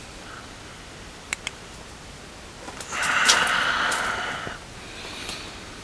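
A man's long, breathy exhale, starting a little over two and a half seconds in and lasting under two seconds, with a few faint clicks and scuffs before it.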